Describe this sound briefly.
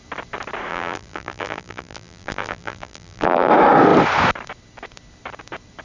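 Scattered clicks and crackles on a quiet aircraft headset intercom line.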